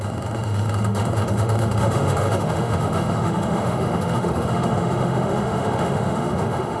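An engine running at a steady pitch, fading in over about the first second and easing off slightly near the end.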